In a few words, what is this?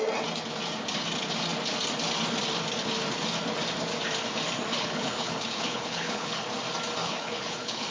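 stand mixer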